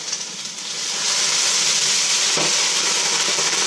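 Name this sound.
sizzling food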